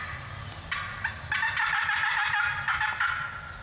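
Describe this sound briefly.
Wild turkeys gobbling: one rapid, rattling gobble after another.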